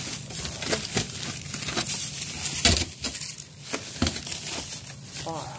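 Plastic food bags crinkling and rustling as packages of chicken fillet are shifted and handled. Two louder knocks come about three and four seconds in.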